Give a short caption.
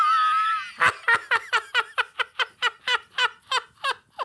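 A man laughing hard: first a long, high, wavering squeal.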